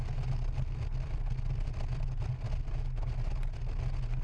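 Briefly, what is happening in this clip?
Steady low rumble of wind buffeting the microphone, with road noise, from a Honda Gold Wing GL1800 motorcycle cruising at highway speed.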